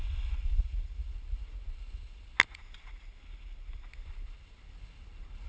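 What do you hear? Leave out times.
Wind buffeting a helmet-cam microphone during a descent of a groomed ski piste.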